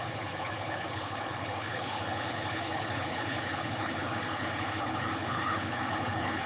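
Diesel locomotive engine of an approaching express train, a steady low drone that grows gradually louder as it nears.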